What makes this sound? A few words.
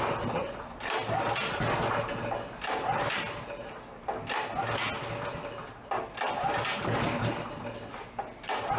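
pull starter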